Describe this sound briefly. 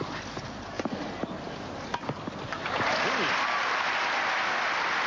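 Tennis rally on a grass court: a run of sharp racket-on-ball strikes over a low crowd murmur.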